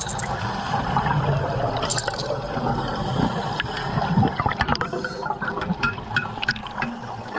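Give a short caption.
Scuba diver breathing underwater through a regulator.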